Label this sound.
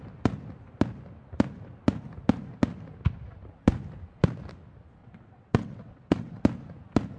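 fireworks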